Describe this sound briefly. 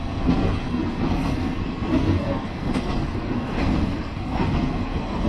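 KiHa 32 single-car diesel railcar running along the track, heard from inside.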